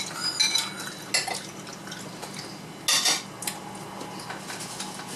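Metal cutlery clinking against bowls and plates while eating: a spoon in a soup bowl and a fork on a plate. There are a few short, sharp clinks, with the loudest about three seconds in.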